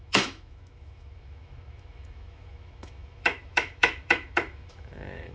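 Sharp clicks and taps of hard objects being handled close to the microphone. About three come at the start, then a quick run of five about a third of a second apart near the middle.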